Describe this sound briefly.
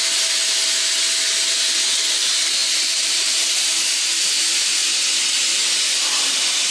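Fadal VMC-15XT CNC mill cutting round Delrin stock with a 1/16-inch carbide end mill spun at 20,000 rpm in a Lyndex 5:1 speed-increaser head: a steady loud hiss throughout.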